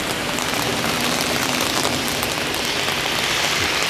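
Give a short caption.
Heavy rain falling on an open umbrella held overhead: a steady wash of rain with many sharp, close drop ticks.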